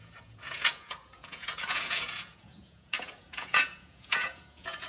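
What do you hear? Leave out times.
Light metallic clinks from the spokes and hub of a bicycle wheel being handled.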